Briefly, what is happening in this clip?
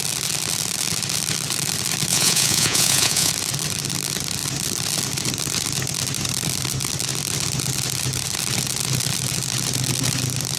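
Black Cat Bug Zapper ground fountain spraying sparks with dense crackling.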